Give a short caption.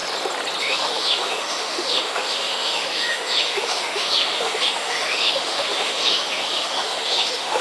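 Small birds chirping in quick, dense runs, with now and then a short whistle, over a steady soft rush of rippling water.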